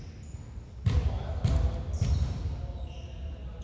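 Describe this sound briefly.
Basketball bouncing a few separate times on a hardwood gym floor, each bounce echoing in a large hall, with players' voices.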